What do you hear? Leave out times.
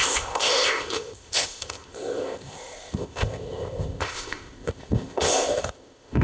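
Thin wooden parts of a DIY pinhole camera kit being handled and fitted together by hand: irregular wooden taps, clicks and knocks, with stretches of rustling and scraping.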